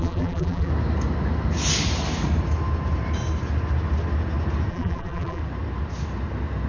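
Diesel-electric locomotives rumbling steadily as a Norfolk Southern locomotive rolls slowly past at low speed. A short hiss of air comes about one and a half seconds in.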